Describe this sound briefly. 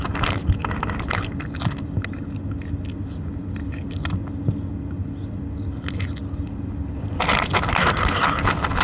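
Cat's fur and body rubbing against the camera's microphone at close range.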